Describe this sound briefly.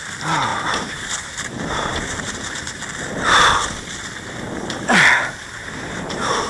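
Cross-country skis gliding and scraping over a groomed snow track.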